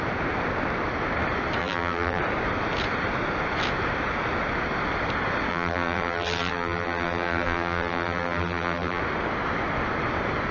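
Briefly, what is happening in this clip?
Model airplane's motor and propeller running at a steady high pitch.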